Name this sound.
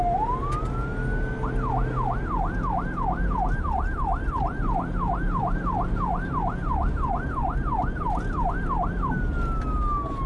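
siren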